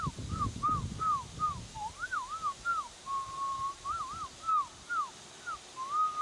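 A man whistling imitation bird calls through cupped hands: a string of short swooping whistles, with one held steady note about halfway through and a wavering held note near the end.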